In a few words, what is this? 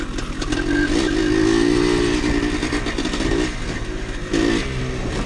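motorcycle engine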